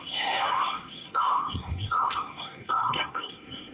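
Birds calling: a run of about five short calls, roughly two-thirds of a second apart, over a faint high chirping that repeats about three times a second. A single sharp click about two seconds in.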